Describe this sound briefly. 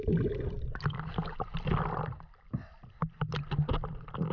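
Sea water sloshing and gurgling against a small boat's hull in irregular surges, with scattered knocks and a faint steady hum underneath.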